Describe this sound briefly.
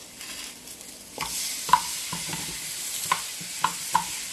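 Meat patty frying in a ceramic non-stick pan, a steady sizzle.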